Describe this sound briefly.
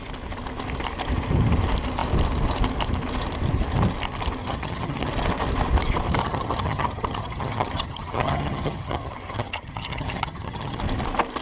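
Mountain bike riding down dirt singletrack, heard from the rider's camera: tyres rumbling over the dirt, small rattles and clicks from the bike, and wind on the microphone.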